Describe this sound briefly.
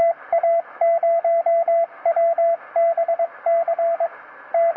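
Morse code: a steady-pitched beep keyed on and off in dots and dashes over radio hiss.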